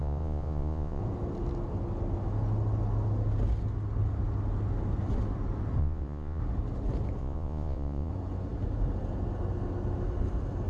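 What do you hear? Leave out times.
Cab interior of a Chevy crew cab dually with a Duramax diesel at highway speed: a steady low drone of engine, drivetrain and tyres that eases a little past the midpoint. The freshly rebuilt AAM 11.5-inch rear axle runs noise-free, with no gear whine.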